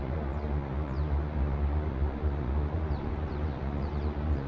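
Steady low rumble of city traffic, with small birds giving short falling chirps now and then.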